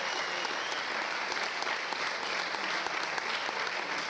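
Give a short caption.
Audience applauding steadily: many hands clapping together without a break.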